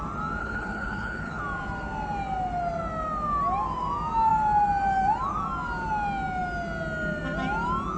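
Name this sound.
siren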